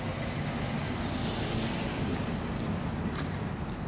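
A car driving past close by on an asphalt street, its tyre and engine noise swelling and fading over a steady low rumble, with a single sharp click near the end.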